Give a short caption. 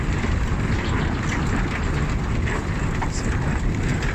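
A vehicle jolting along a rough dirt road: a steady rumble of wheels on the rutted surface with many small knocks and rattles.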